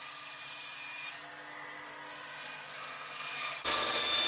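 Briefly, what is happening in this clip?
Bandsaw cutting the edge of a knife sheath's sheet material in short passes, a steady hiss as the blade goes through.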